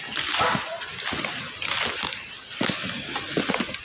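Footsteps squelching and rustling over wet, muddy ground and weeds, with one sharp click about three seconds in.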